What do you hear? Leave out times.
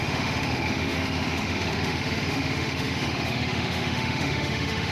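Matsumoto MLM158 RO riding lawn mower's petrol engine running steadily while the mower is driven.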